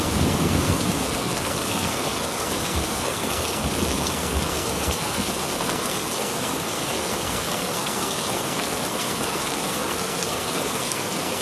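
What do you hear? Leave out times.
Steady heavy rain.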